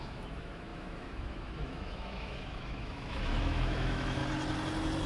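A van's engine and tyres on the road as it drives past close by, growing louder about three seconds in, over steady street hum.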